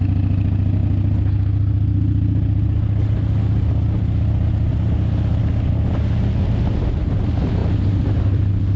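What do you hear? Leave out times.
Vehicle engine running steadily while driving, heard from on board, a low drone whose pitch rises and falls a few times.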